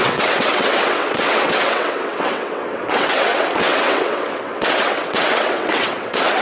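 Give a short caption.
Heron Bad Wolff 1.2 kg fireworks cake firing: a rapid, continuous string of shots and bangs over dense crackling from the bursting stars.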